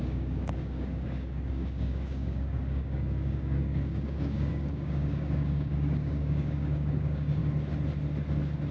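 A diesel bus's engine and drivetrain running steadily as the bus drives along, heard from on board, with a low drone and a faint whine. The engine note changes near the end.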